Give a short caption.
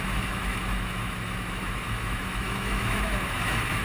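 Wind noise buffeting a helmet-mounted camera on a Suzuki Katana 750 motorcycle, with the bike's inline-four engine running steadily underneath at cruising speed.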